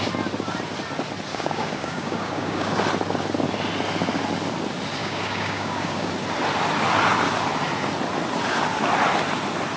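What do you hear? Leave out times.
Skis sliding and scraping over packed snow.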